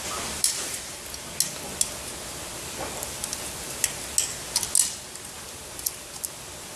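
Utility knife cutting around the plastic jacket of RG59 coaxial cable: a scattered, irregular series of small sharp clicks and snicks as the blade bites and the cable is turned.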